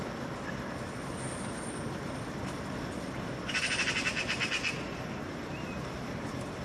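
Eurasian magpie giving its harsh chattering rattle, a quick run of about ten rasping notes lasting just over a second, midway through, the alarm chatter magpies aim at a predator such as a cat. A steady low background hum runs underneath.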